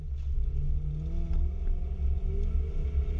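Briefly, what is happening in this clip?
Toyota Cresta's engine heard from inside the cabin, revving up and dropping back over and over as the car accelerates and is driven hard on ice, over a heavy low rumble.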